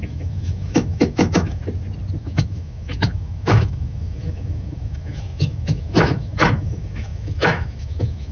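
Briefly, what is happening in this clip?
Hand tools and small metal hardware clicking, clinking and knocking at irregular intervals while a throttle pedal is fitted.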